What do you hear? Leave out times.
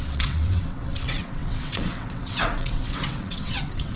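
Cord being handled and wound around a steel propeller shaft.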